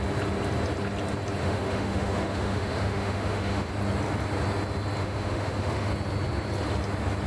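Exhaust air-cleaning plant machinery running steadily: a continuous low hum with a thin high whine above it.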